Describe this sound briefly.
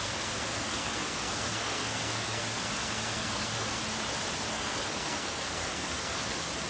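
Fountain with dozens of vertical water jets falling back into its basin: a steady, dense splashing rush of water.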